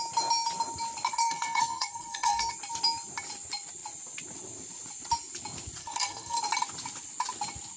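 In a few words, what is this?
cowbell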